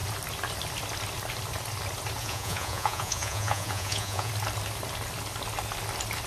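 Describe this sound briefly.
Spanish mackerel pieces deep-frying in hot oil in a pan.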